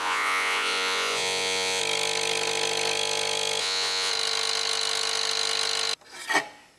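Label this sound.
coffee machine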